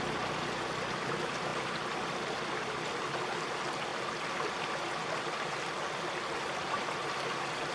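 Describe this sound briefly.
Steady rush of running water, like a small stream or irrigation channel flowing, with an even, unchanging level throughout.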